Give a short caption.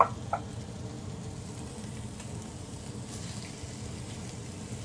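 Italian sausage sizzling faintly in a stainless steel skillet as it is broken up and stirred with a utensil.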